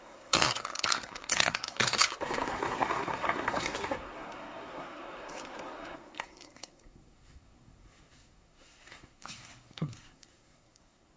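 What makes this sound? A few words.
kitchen torch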